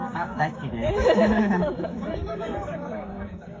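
Voices chattering: people talking over one another, with laughter.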